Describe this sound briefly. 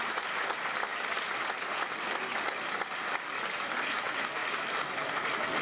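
Crowd applauding, many hands clapping at once in a steady, even round.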